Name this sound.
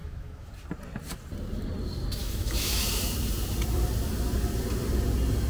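wok burner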